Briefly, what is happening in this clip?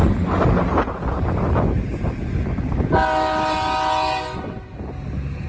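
Two BNSF GE AC4400CW diesel locomotives approach with a deep engine rumble.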